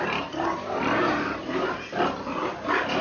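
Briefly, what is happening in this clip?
Many penned pigs grunting and squealing together, loud and without a break.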